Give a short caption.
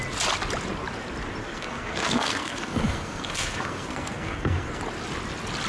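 Water splashing and lapping against a kayak afloat on the ocean, with irregular small splashes and knocks over a steady hiss of water.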